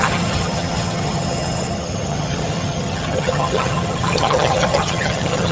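Water trickling in a galvanized stock-tank hot tub, with crinkly rustling from the middle onward as the tub's plastic cover is pulled back.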